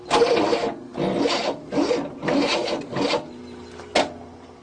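Starter motor of a 1967 Cadillac whirring in several short bursts, about half a second each, with a sharp click about three and a half seconds in. The engine does not catch, which the owners suspect is a poor wire to the starter.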